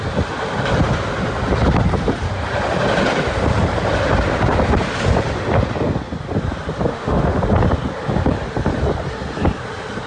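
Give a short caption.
Freight train of double-deck car-carrier wagons rolling past close by, with steady rolling noise and a run of wheel knocks over the rail joints.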